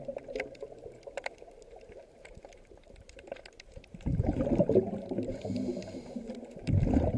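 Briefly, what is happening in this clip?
Scuba diver breathing through a regulator underwater, heard through the GoPro's housing.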